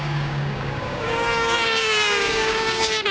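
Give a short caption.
Four-cylinder Honda superbike race engines at high revs passing by, each engine note dropping in pitch as it goes past.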